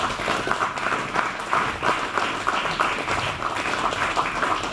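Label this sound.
applause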